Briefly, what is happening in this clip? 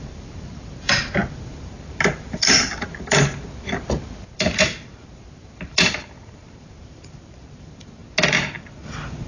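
Tiny plastic miniature kitchen pieces being handled and set down: a series of light, separate clicks and taps.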